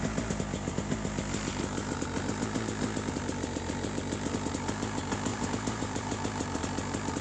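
KTM 300 XC-W's single-cylinder two-stroke engine idling steadily with an even, rapid beat, just after a cold start on choke in freezing weather.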